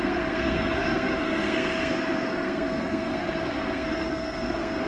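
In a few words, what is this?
jet engine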